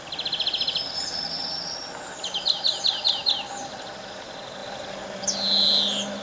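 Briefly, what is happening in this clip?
Several songbirds singing.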